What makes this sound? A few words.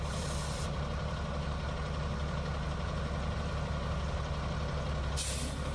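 truck engine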